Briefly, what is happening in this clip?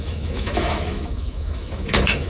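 Hand work on thin electrical wires: a wire-stripping tool clicking and snipping, and wires rustling as they are bent and twisted together, with a few sharp clicks.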